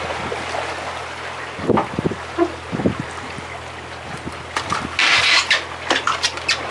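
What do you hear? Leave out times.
Steady low hum of a boat idling at sea, under wind and water noise.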